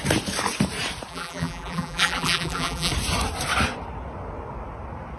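Dogs panting during rough play, a German Shepherd and a Staffordshire Bull Terrier, in quick uneven breaths. The sound grows quieter about four seconds in.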